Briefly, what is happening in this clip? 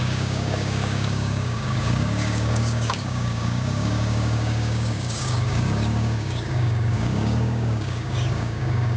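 Toyota 4Runner engine running at crawling speed over rock, the revs rising and falling several times as the driver works the throttle. A few light clicks and knocks come through over the engine.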